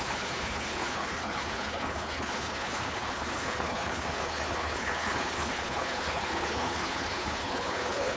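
Steady road traffic noise from cars and a motorcycle driving past on a busy city road, with a constant low rumble.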